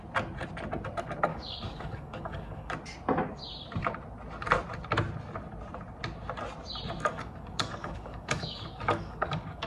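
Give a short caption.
Hand screwdriver taking off drawer knobs and pulls.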